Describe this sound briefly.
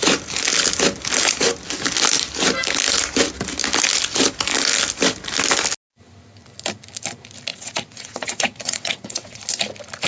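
Hands squeezing, pressing and stretching slime: sticky crackling and popping made of rapid clicks.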